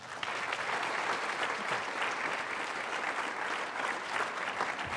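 Audience applauding: many hands clapping in a dense, steady patter that breaks out suddenly.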